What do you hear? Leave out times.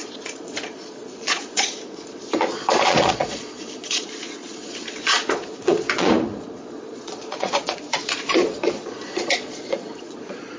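White PVC drain pipe and plastic fittings being handled and fitted together.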